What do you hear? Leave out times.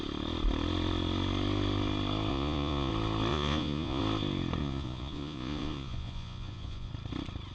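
Dirt bike engine ridden on a trail, heard from the rider's camera, revving up and down through the gears.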